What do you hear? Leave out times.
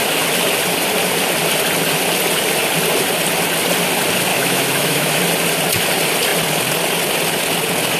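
Shallow stream water running steadily around a person wading in it, with a couple of faint knocks and two brief high whistles.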